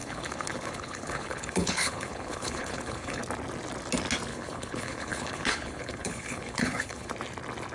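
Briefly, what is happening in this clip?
Zucchini and octopus stir-fry simmering in sauce in a stainless steel pan: a steady bubbling sizzle.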